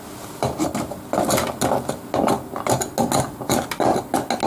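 Wooden spoon knocking and scraping against a glass blender jug as it pushes bread down into blended tomato. The irregular knocks start about half a second in and come several a second.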